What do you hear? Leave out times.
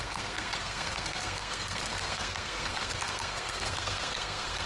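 HO-scale model train running on KATO Unitrack.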